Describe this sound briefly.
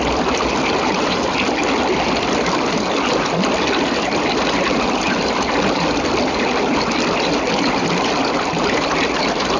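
Steady trickling, flowing water with a fine, fizzy texture, unchanging throughout.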